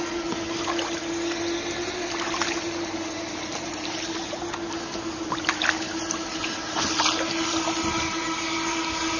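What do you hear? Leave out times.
Steady buzzing hum of a drone's propellers, holding about one pitch with a slight waver. A few sharp knocks from the kayak paddle come through.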